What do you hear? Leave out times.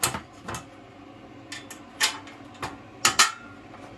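Repeated bursts of light metallic clinking and rattling from tools and fittings being handled against a metal consumer unit enclosure.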